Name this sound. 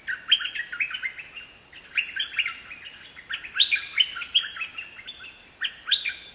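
bulbul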